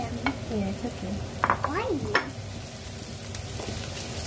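Chopped onion and garlic sizzling in olive oil in a frying pan, stirred with a wooden spatula that scrapes and taps against the pan several times in the first couple of seconds.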